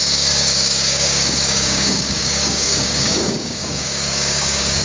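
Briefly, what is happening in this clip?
Engine of a 2015 Whitbread challenge truck (tube-framed off-road truck) being revved and driven hard up a steep dirt hill.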